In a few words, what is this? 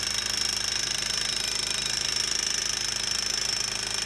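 jackhammer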